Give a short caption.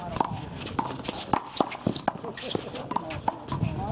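One-wall handball rally: a small rubber ball slapping sharply and often off players' hands, the wall and the hard court, with the quick footsteps of players running.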